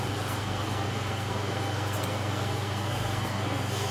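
Steady low hum with an even hiss over it: constant room noise with no distinct events.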